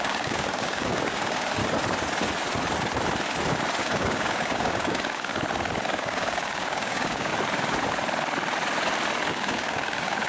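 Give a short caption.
Eurocopter EC120 light helicopter running.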